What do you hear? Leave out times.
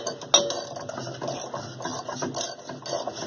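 Socket ratchet clicking as it drives the center bolt down inside a Whirlpool top-load washer's agitator. A few single clicks come first.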